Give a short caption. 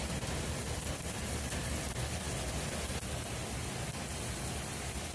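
T-bone steak sizzling on the hot grates of a gas grill: a steady hiss with a few faint pops, over a low rumble of wind on the microphone.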